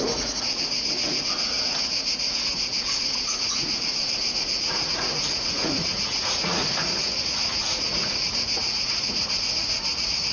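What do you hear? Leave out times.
Insects chirping steadily, a continuous high-pitched sound that goes on throughout.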